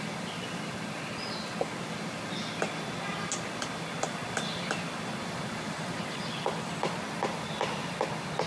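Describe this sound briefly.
Woodpecker pecking at a tree trunk.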